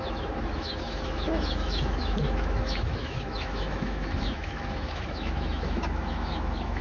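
Small birds chirping: a quick, irregular series of short, high chirps that slide down in pitch, over a low steady rumble.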